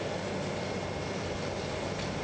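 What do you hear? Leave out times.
Self-propelled Dewulf RA3060 potato harvester at work: its Deutz six-cylinder diesel running under load with the steady clattering rattle of its digging and conveyor webs, a tractor running alongside.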